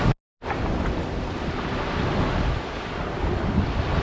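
Small waves washing onto a sandy beach, with wind rumbling on the microphone. The sound cuts out to silence for a moment about half a second in, then carries on.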